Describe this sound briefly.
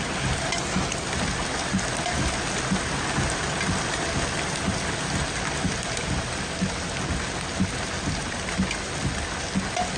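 Heavy rain from a supercell thunderstorm falling steadily.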